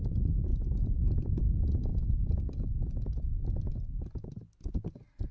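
ASMR trigger sounds: rapid, dense tapping close to the microphone, heavy in the bass, thinning out to a few scattered taps about four seconds in.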